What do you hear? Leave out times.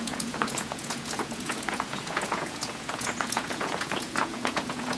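Rain falling steadily, a dense patter of many small drops hitting close by.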